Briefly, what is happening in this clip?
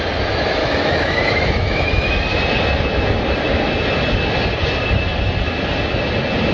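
Jet airliner engines running.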